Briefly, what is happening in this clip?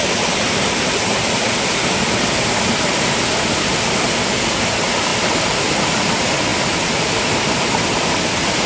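Boyana Waterfall pouring onto the rocks below: a steady rush of falling water.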